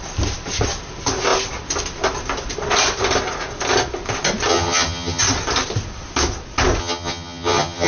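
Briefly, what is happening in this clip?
Plastic back cover of a flat-screen TV being pressed down and pushed off its snap-in clips: irregular clicks, snaps and knocks of the panel.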